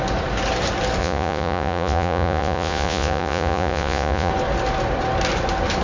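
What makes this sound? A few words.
paper wrapper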